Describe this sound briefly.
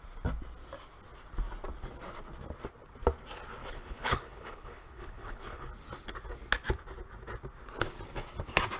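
Cardboard Loot Crate box being handled and turned inside out: scattered rustling and scraping of card with light clicks and taps.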